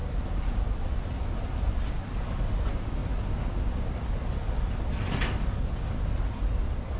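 Boat under way on open water: a steady low rumble of the engine and wind on the microphone. A brief swish comes about halfway through, and a short high tone sounds near the end.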